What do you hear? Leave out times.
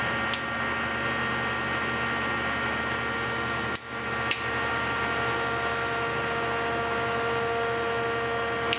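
Stationary woodworking machines running with a steady whine of several held tones.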